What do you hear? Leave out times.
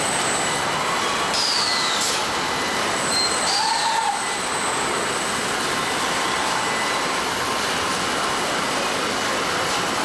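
Car assembly-line factory noise.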